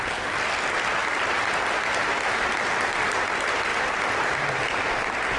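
Large audience applauding, the clapping starting suddenly and holding steady.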